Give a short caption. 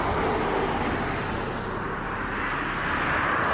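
A vehicle passing out of view.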